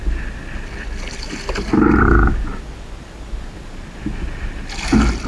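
Hooked largemouth bass splashing at the surface beside a kayak, over a steady low rumble of wind on the microphone. There is a loud burst about two seconds in and a splash near the end.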